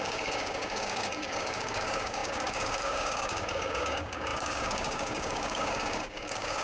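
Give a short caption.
Longarm quilting machine running and stitching along a ruler-guided arc, with a few brief dips in speed.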